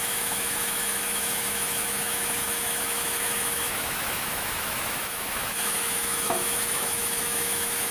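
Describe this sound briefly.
Sawmill band saw running and cutting timber.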